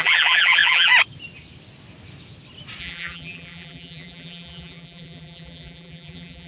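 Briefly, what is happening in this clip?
White-browed crake calls.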